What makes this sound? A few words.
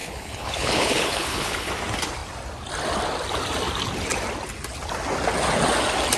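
water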